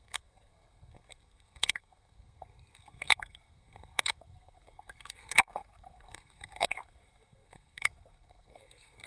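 Water sloshing around a waterproof camera held at the surface in shallow water, with sharp, irregular splashes about once a second or so and muffled voices.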